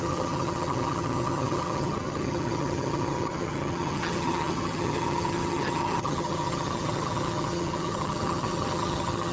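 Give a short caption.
JCB backhoe loader's diesel engine running steadily under load while the backhoe arm works.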